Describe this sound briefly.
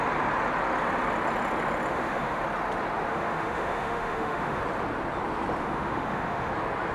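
Steady hum of distant road traffic, slowly growing quieter.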